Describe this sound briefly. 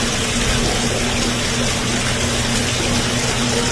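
Steady rush of running water at a fish pool, over a constant low machine hum.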